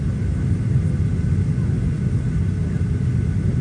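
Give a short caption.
Steady low rumble of a Boeing 737-800 cabin, with a faint steady hum higher up and a few light clicks.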